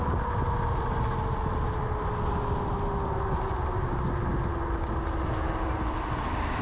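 Kaabo Wolf Warrior electric scooter at riding speed: a thin motor whine falling slowly in pitch over a steady rush of wind and road noise.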